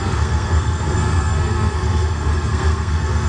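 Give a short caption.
Road noise inside a car cabin at highway speed: a steady low rumble of tyres and engine.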